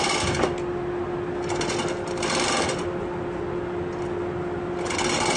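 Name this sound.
bench vise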